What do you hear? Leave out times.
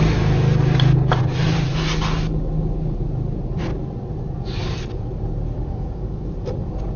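A motor vehicle engine hums steadily.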